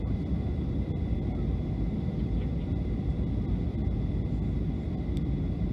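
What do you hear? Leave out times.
Jet airliner cabin noise on approach, heard from a window seat next to the engine: a loud, steady rumble of engine and airflow with two steady high whining tones on top.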